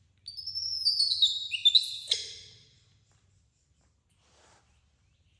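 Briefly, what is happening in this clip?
Baby monkey screaming: a run of high-pitched squealing calls.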